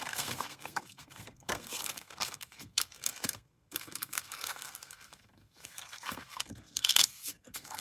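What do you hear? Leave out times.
Paper rustling and crinkling as hands flip and shuffle through a stack of small paper pieces and old printed paper cuttings. The rustles come in quick, irregular bursts, with a few louder flicks of paper.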